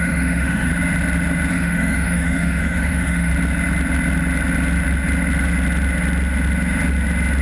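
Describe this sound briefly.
Motorcycle riding at steady highway speed: the engine runs evenly with a steady low rumble, mixed with wind rush on the low-mounted microphone.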